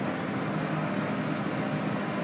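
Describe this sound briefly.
John Deere 6630 tractor engine running steadily while pulling a John Deere 852 round baler, heard from inside the cab.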